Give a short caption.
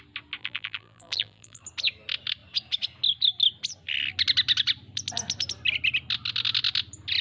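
Male black-browed reed warbler singing in a cage.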